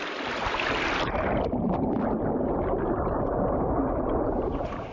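Water splashing at the river surface, then about a second in the sound turns suddenly muffled and dull as the camera goes under. River water rushes and bubbles against the submerged camera housing, and the sound drops away near the end.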